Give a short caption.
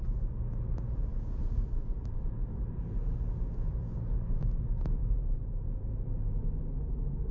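Steady low road and tyre rumble heard inside the cabin of a moving Tesla Model 3, an electric car with no engine note.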